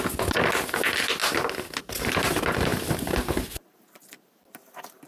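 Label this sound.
slime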